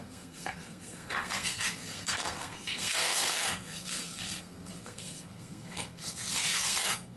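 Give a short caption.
A sheet of paper being torn apart by hand.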